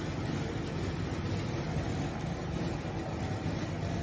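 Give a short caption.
Steady running noise of processing machinery.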